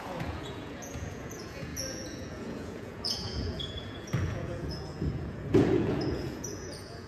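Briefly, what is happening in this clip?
Basketball being dribbled and bounced on a hardwood gym floor, in sharp repeated knocks, with short high sneaker squeaks from players cutting on the court and indistinct voices of players and spectators echoing in the gym.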